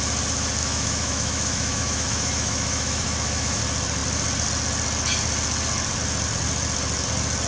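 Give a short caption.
Norwood LumberMate LM29 portable sawmill's gasoline engine idling steadily.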